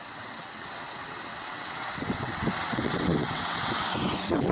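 Small electric quadcopter's motors and propellers running with a steady high-pitched whine and whir. About two seconds in, a louder, uneven low rumble joins.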